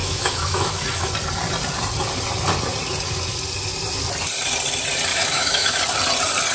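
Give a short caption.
An InSinkErator food waste disposer runs under a running tap, grinding pomelo and mango peels, its motor giving a steady low hum under the grinding noise.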